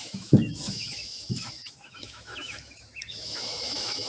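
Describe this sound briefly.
Two Border Collie puppies play-fighting on wooden deck boards: irregular scuffling and knocks of paws and bodies on the boards.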